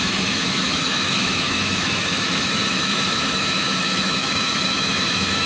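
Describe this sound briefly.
Kenwood food processor motor running steadily while chopping lemongrass.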